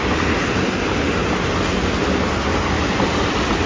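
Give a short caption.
Small waterfall and creek cascade rushing steadily into a pool.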